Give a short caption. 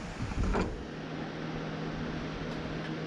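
Steady low mechanical hum under close handling noise as hands and small pliers work ratline thread on a model ship's rigging.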